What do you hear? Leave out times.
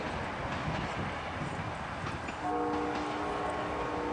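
Locomotive horn sounding for a grade crossing.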